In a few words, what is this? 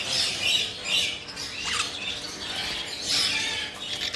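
birds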